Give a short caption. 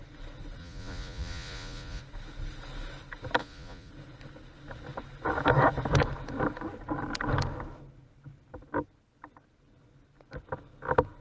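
Starboard Carve windsurf board planing across small chop: water rushing and spraying along the hull with frequent sharp slaps, over a steady low rumble of wind on the microphone.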